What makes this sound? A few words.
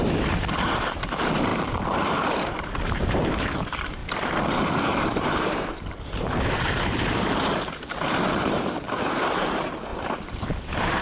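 skis on snow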